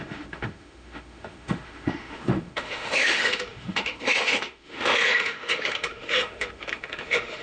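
A metal tin's stuck lid being twisted and worked loose by gloved hands: clicks and clanks of metal on metal, with three louder scraping bursts in the middle.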